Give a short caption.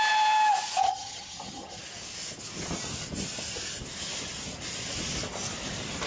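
Narrow-gauge W.G. Bagnall 0-6-2T steam tank engine hissing loudly with steam from its cylinders.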